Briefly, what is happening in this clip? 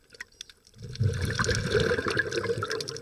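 Scuba diver breathing through an open-circuit regulator, heard underwater.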